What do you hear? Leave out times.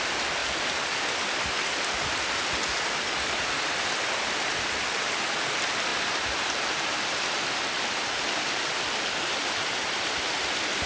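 Steady rushing background noise.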